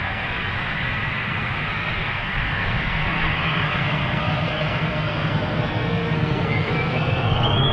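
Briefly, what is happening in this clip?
Twin turbofan jet engines of a Cessna 560 Citation Encore whining at low taxi power, the rush slowly growing louder.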